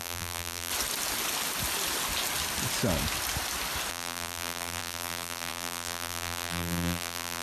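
Steady rain falling on muddy ground and puddles, an even hiss of drops.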